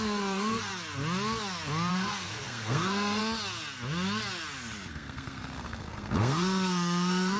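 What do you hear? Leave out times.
Two-stroke chainsaw limbing a felled birch.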